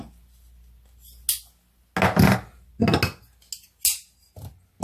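Knives being picked up and set down on a hard countertop: a string of separate knocks, clicks and clinks of blades and handles against the surface, the loudest about two seconds in.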